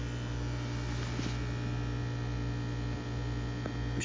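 Steady electrical mains hum from fish-room aquarium equipment, with a faint tick near the end.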